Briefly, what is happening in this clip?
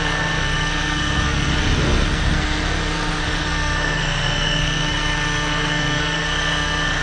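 Motor and propeller of a radio-controlled model plane heard from a camera on board in flight: a steady whine of several pitches that shifts slightly a few times, over a low fluttering rumble.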